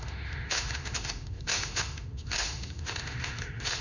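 A plastic 3x3 speed cube, a QiYi Warrior S glued into a bandage cube, being turned by hand: faint, irregular plastic clacks, about five or six in four seconds.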